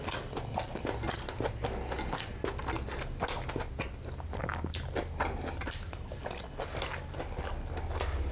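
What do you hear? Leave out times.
A person chewing mouthfuls of egg biryani and chicken curry close to a clip-on microphone.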